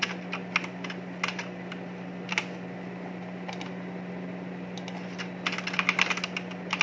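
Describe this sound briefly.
Typing on a LEAVEN mechanical keyboard.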